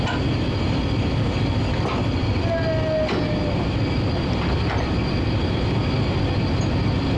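Party boat's engines idling: a steady low rumble. A brief squeak comes about three seconds in, and a few light knocks follow.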